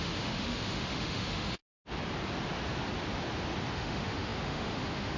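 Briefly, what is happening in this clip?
Loud, steady rush of a small rocky waterfall in full flow, muddy water pouring and churning over rock ledges.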